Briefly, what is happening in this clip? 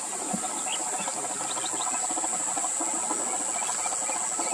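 Steady high-pitched insect chorus from the grassland.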